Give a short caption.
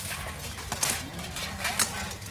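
Swords striking plate armour and shields in an armoured sword-and-shield duel.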